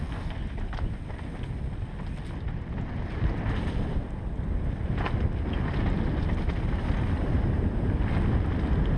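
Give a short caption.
Wind buffeting the microphone while riding a mountain bike fast downhill, over a steady low rumble of tyres on a gravel trail, with scattered knocks and rattles as the bike goes over rough ground.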